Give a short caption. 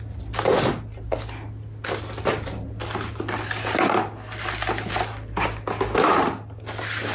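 Plastic grocery packaging rustling in the hands in irregular bursts as packets are picked up and moved, with now and then a knock as an item is set down on the stone countertop.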